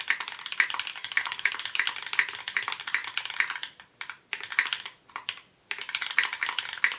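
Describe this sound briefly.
Fjell mechanical keyboard with lubed Holy Panda tactile switches on a brass plate, GMK keycaps and a foam liner, being typed on fast and continuously, with two brief pauses.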